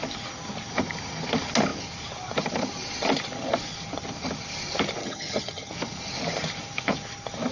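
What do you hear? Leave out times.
Sewer inspection camera's push cable being pulled back out of the drain line and wound onto its reel.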